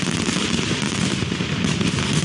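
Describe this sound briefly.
Aerial bomb fireworks launching and exploding in a dense, continuous crackle of reports.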